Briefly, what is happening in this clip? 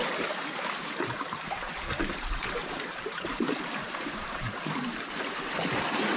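Small waves washing and splashing over rocks and pebbles, with wind rumbling on the microphone.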